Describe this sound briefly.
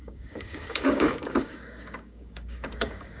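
Light clicks and taps of plastic as a flat ribbon cable is pushed into its connector on an HP Ink Tank printer's main board.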